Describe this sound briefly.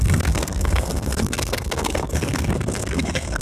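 Motorcycle riding along a road, heard from the rider's seat: the engine running under a steady rush of wind buffeting the microphone.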